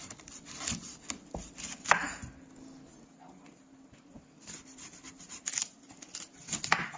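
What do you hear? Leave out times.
Kitchen knife cutting fresh corn cobs into chunks on a wooden cutting board: irregular crunches as the blade goes through the cob and knocks of the blade on the board.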